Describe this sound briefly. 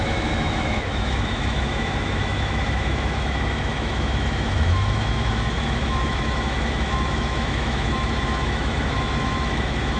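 Heavy construction equipment (crane and aerial lift) running steadily while hoisting a large glass panel.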